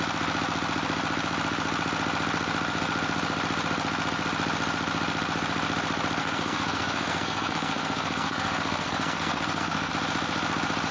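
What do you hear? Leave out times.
A homemade belt-driven circular sawmill ripping a board of African wood (Maesopsis).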